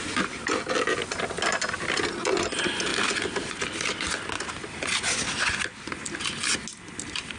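A translucent plastic embossing folder and paper being handled on a cutting mat: irregular light clicks, taps and scraping rustles.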